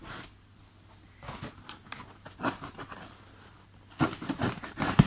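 Hands handling a cardboard shipping box: short scattered rustles and scrapes on the cardboard with quiet gaps between, and a cluster of louder scrapes and taps near the end.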